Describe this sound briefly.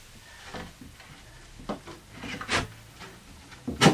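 A long timber shelf rail knocking and scraping against a wooden shelf frame as it is worked into place by hand.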